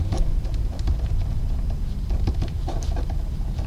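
Pen writing on paper: faint scratches and small ticks as a word is written out, with a steady low hum underneath.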